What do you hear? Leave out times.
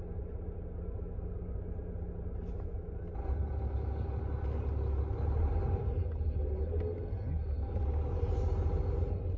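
Semi truck's diesel engine running at low speed, heard from inside the cab, a steady low rumble.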